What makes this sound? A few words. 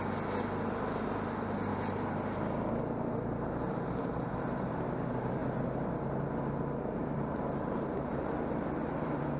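snowmobile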